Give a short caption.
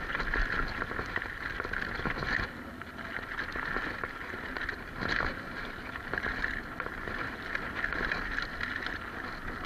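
Enduro mountain bike rolling fast down a rough dirt trail: a continuous rattle and whir of tyres, chain and frame, with many sharp knocks as it hits bumps and rocks.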